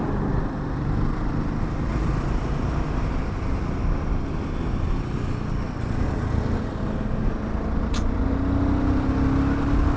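Royal Enfield Himalayan 450's single-cylinder engine running at road speed, heard through a heavy, steady rush of wind and road noise on a helmet-mounted microphone. The engine note climbs a little over the last few seconds.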